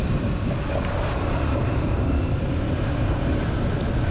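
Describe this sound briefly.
Dual-sport dirt bikes riding a rough mountain trail: steady engine and wind noise heard from a bike-mounted camera.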